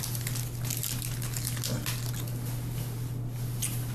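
Rustling and crackling close to the microphone, a scatter of short sharp clicks, as a hand handles something small right in front of it, over a steady low hum.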